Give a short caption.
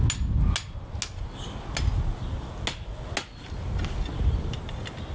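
Hand hammer striking a red-hot railroad spike on a steel block anvil, bending it round to wrap the eye of an axe.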